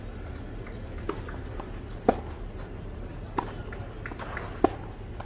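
Tennis rally on a clay court: three sharp racket-on-ball strikes about 1.3 seconds apart, with fainter ticks of footsteps and ball bounces between them.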